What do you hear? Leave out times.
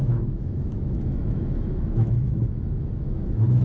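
Kia Stinger GT's 3.3-litre twin-turbo V6 driven hard around a racetrack lap, revs climbing through the gears and falling away under braking.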